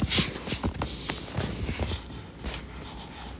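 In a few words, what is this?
handling noise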